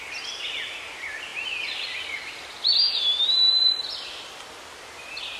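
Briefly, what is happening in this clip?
Birds chirping faintly over a steady background hiss.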